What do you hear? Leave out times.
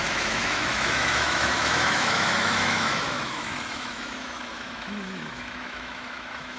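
Automated side-loader garbage truck running as its hydraulic arm lifts a wheeled recycling cart and dumps it into the hopper.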